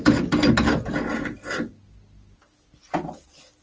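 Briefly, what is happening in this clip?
Small steel lathe parts handled and fitted by hand.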